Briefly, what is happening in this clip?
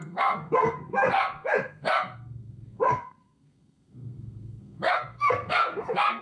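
Two dogs vocalising together.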